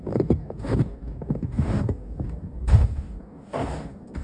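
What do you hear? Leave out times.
Footsteps of fursuit feet paws treading through deep snow: a string of soft, irregular steps.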